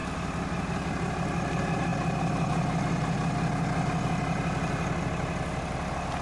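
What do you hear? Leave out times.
Cummins 6.7-litre inline-six turbo-diesel of a 2021 Ram 2500 idling steadily, heard from outside the truck.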